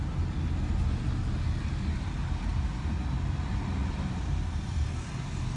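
Steady low rumble of road and engine noise heard inside a car's cabin while driving.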